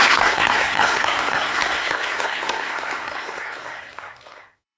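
Audience applauding, a dense patter of claps that fades out steadily over about four seconds to silence.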